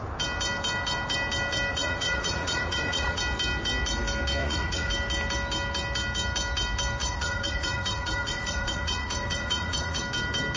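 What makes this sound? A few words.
crossing bell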